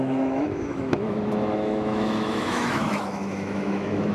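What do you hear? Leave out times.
Racing cars' engines and exhausts as several cars pass one after another on a circuit. The engine notes rise and fall in steps with throttle and gear changes, and a brief rush comes with each car that goes by.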